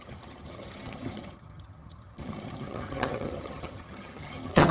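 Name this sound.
car door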